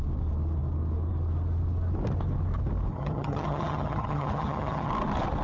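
A car on the move: a steady low drone of engine and road noise, then several sharp knocks about two to three seconds in, after which a louder hiss takes over.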